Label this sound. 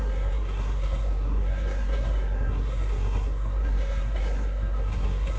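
level crossing bell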